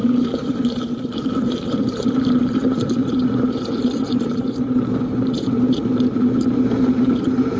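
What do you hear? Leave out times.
Electric blender running steadily, pureeing cooked hot peppers, tomato and onion into a thick pepper sauce.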